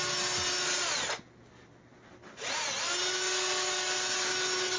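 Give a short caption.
Cordless drill spinning a brush through the heat exchanger tubes of an outdoor wood boiler, one tube at a time.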